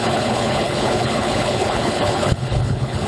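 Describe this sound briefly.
Steady jet engine and airflow noise recorded by a camera on a Dassault Rafale M's nose as it comes in over the sea and onto an aircraft carrier's deck.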